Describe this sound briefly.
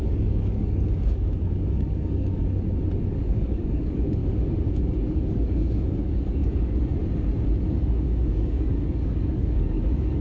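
Cabin of an Airbus A321neo during takeoff: a loud, steady deep rumble of the engines at takeoff thrust and the wheels on the runway, carrying on through liftoff into the climb.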